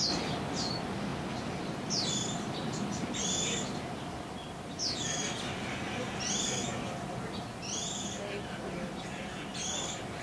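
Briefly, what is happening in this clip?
Goldfinches calling.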